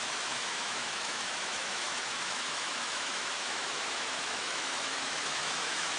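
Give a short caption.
Lionel toy trains running on the layout's track: a steady rolling rush.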